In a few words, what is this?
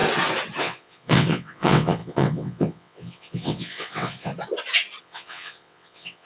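rustling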